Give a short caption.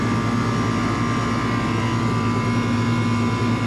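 1994 Goodman 5-ton heat pump's outdoor unit running: a steady compressor hum with the condenser fan's noise over it. The compressor, which had been condemned as shorted, is running normally.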